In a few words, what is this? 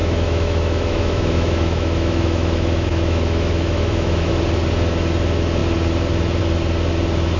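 airplane engine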